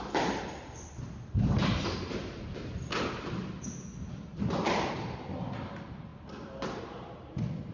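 Squash rally: the ball cracks off rackets and the court walls in sharp, echoing hits about every one to two seconds, with a heavier low thud a little under one and a half seconds in as the loudest. Short high squeaks of shoes on the wooden court floor come in between.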